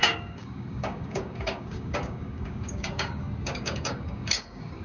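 Irregular metallic clicks and clanks as the steel deck pins and perforated upright posts of a car-hauler trailer are worked by hand, about a dozen in all, the loudest right at the start and another near the end, over a steady low hum.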